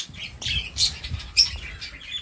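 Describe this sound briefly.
Lovebirds chirping: many short, shrill chirps, some in quick runs, scattered throughout.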